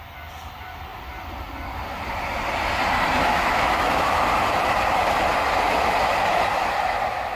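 Kamui limited express electric train passing through the station at speed without stopping. Its running and wheel noise swells as it approaches, is loudest for a few seconds while the cars go by, then fades as it moves away.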